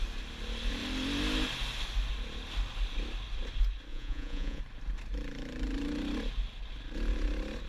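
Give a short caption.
Husqvarna FE 450's four-stroke single-cylinder engine pulling hard at racing speed, its revs rising and falling again and again. Under it is a constant heavy low rumble of wind on the camera microphone.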